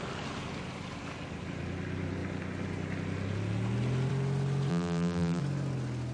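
Cars driving over a railway crossing on a wet road, tyres hissing; an SUV's engine rises in pitch as it accelerates toward the microphone and is loudest as it passes close by near the end.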